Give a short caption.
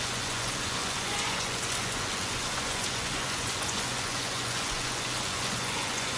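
Steady rain falling on a wooden cabin's roof and windows, with a few sharp crackles from a wood fire.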